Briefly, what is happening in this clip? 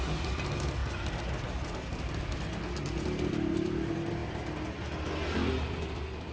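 Road traffic passing, with vehicle engines swelling louder a few times over a steady low rumble.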